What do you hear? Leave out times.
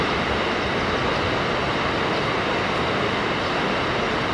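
Steady rushing of a flowing mountain river: an even, unbroken roar.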